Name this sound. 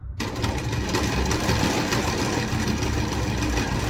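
sewing machine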